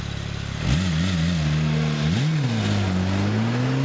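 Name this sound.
car engine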